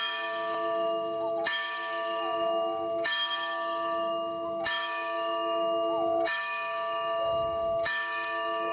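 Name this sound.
church bell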